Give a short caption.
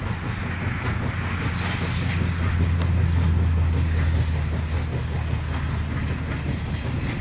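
Narrow-gauge steam train of East Broad Top 2-8-2 No.15 passing at a distance.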